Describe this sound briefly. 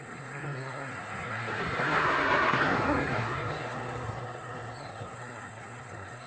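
Roadside ambience.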